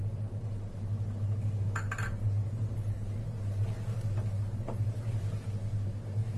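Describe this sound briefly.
A steady low hum throughout.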